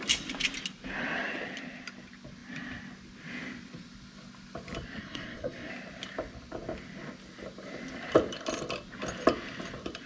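Metal kitchen utensils being rummaged and handled: scattered clinks, clicks and knocks, with a sharp knock at the start.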